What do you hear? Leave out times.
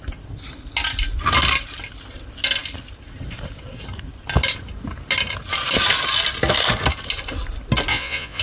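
Hollow concrete blocks being set down and shifted into place on a block wall: gritty scrapes of block on block and sharp knocks, repeated several times with short pauses between.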